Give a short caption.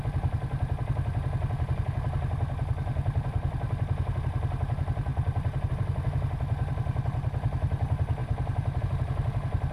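ATV engine running at a steady speed, with no rise or fall in revs.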